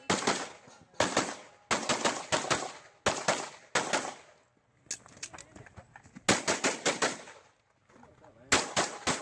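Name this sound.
pistol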